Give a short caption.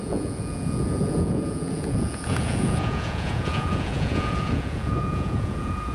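Wind buffeting the microphone, an uneven rumble, with a faint beeping repeating in the background.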